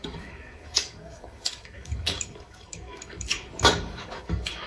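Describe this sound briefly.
Mukbang eating sounds of rice and fish curry being eaten by hand from steel plates: an irregular string of soft wet clicks and smacks from chewing and from fingers working the rice.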